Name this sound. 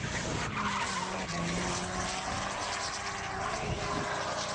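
drift car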